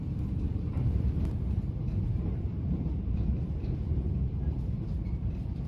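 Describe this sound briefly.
Mugunghwa-ho passenger train running, a steady low rumble.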